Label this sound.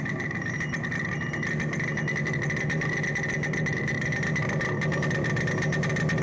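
motorcycle engine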